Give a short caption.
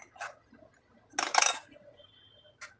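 A steel spoon clinking against an aluminium pan as it scoops out portions of dough, with about six sharp metallic clinks spread out.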